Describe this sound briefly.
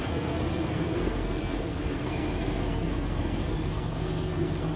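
Mercedes-Benz Citaro C2 Hybrid city bus standing at a stop with its engine idling: a steady low hum with a constant drone that drops out briefly a couple of times.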